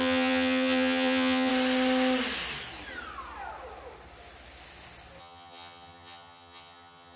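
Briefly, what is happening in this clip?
Small electric ducted fan running at a steady low hum.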